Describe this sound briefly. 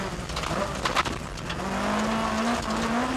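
In-car sound of a rally car driven flat out on a gravel forest stage: the engine revs rise and fall again and again through gear changes and corners, with gravel noise and stones clattering under the car.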